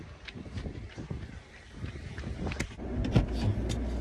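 Footsteps of someone running, with wind buffeting the phone microphone and scattered knocks from handling. About three seconds in the sound changes to a steady low hum with a few sharp knocks.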